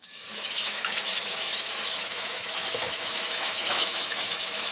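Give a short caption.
Kitchen tap running a steady stream of water into the sink.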